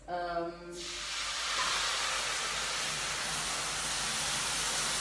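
Cold water poured onto a preheated baking tray in a hot oven, hissing into steam for baking bread. The hiss starts about half a second in and holds steady.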